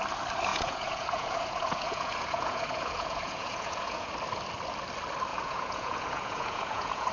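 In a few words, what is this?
waterfall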